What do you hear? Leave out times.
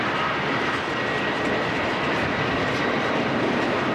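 Southern Pacific freight train cars rolling past on a curve: a steady rumble and rattle of wheels on rail.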